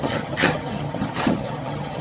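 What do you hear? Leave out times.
Thin chickpea-flour karantika batter pouring from a bowl into a glass baking dish.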